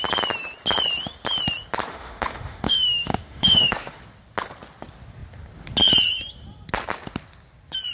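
A multi-shot consumer firework barrage firing shot after shot, roughly one or two a second. Each launch is a sharp pop followed by a short, high whistle. There is a brief lull about four and a half seconds in.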